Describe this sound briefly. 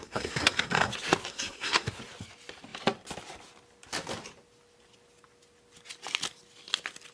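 Cardboard toy-box packaging and paper being handled: dense rustling and crinkling with many small clicks, a short pause.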